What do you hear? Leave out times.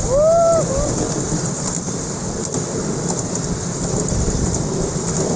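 Miniature railway carriage rolling along the track: a steady rumbling rush of wheels and wind with occasional sharp clicks.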